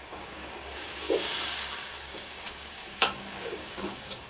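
Wooden spoon stirring sliced mushrooms and onions in a stainless steel kettle over charcoal, with the food sizzling as it fries. The sizzle swells about a second in, and the spoon knocks and scrapes against the steel a few times, sharpest about three seconds in.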